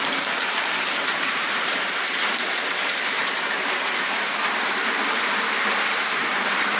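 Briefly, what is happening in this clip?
Model train running on layout track out of sight.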